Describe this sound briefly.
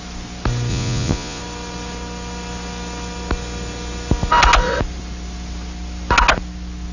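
Steady mains hum and hiss from old videotape playback.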